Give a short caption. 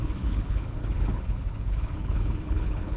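Jeep CJ5 engine running under way with road and wind noise.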